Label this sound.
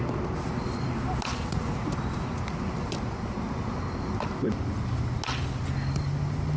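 softball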